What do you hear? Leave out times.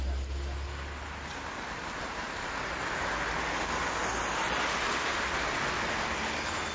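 Road traffic.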